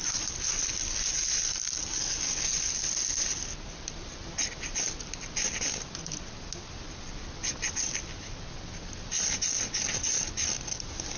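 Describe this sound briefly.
Dry tinder and small twigs being crumpled, torn and snapped by hand while laying a campfire, with scattered sharp clicks.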